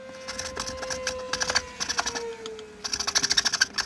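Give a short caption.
Hand sawing of wood with a dovetail saw and a coping saw, sped up, so the strokes run together into quick clicking rasps.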